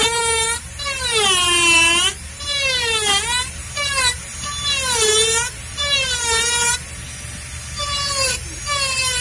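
High-speed micromotor rotary carving tool whining as its burr cuts wood, with a hiss of cutting. The pitch sags each time the burr is pushed into the wood and climbs back as the load eases, over and over.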